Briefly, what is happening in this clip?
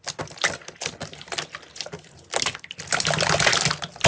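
Slime being pressed and poked by hand, giving quick crackling pops and clicks as air pockets burst.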